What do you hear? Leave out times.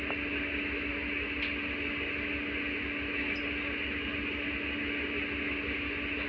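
Inside an LVS-86 tram car: a steady electrical hum over a low rumble.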